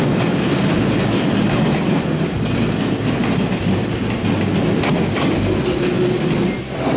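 Electric local train pulling into a station platform, its wheels clacking over the rail joints, with a short steady whine about five and a half seconds in.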